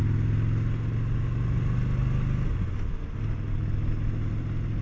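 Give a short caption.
Yamaha Bolt R-Spec's 942 cc V-twin engine running at road speed.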